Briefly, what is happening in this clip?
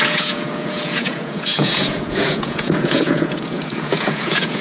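Kayak being paddled through flooded brush.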